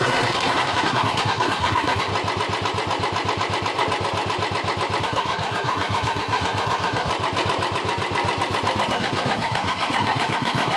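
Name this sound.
motorcycle engine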